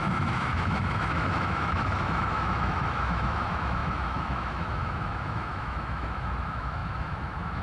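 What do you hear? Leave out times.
Low rumble of a vehicle passing in the distance.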